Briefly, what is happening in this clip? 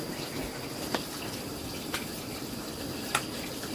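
Steady trickle of running water.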